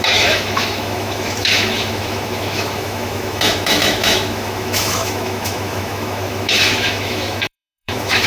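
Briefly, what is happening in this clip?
A stainless-steel skimmer knocking and scraping against a wok and a metal colander as fried shredded crab sticks are scooped out of the oil and tipped out.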